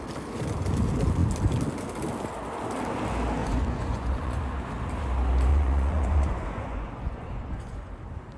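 Footsteps on stone paving during an outdoor walk, with a low rumble that swells about a second in and again from about three and a half to six and a half seconds, then fades.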